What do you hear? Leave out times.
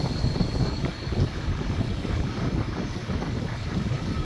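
Wind buffeting the microphone of a moving motorcycle, with the bike's engine running underneath at road speed.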